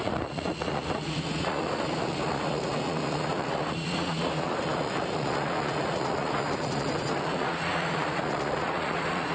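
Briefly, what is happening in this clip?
FPV drone's electric motors and propellers running with a steady buzzing whine, heard close up through the drone's onboard camera.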